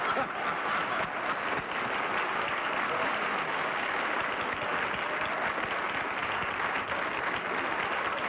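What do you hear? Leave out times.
Studio audience applauding steadily, with voices talking underneath.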